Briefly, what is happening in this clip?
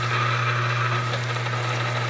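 Milling machine running with a two-flute end mill plunge-cutting deep into an aluminum block: a steady motor hum under a steady high whine from the cut.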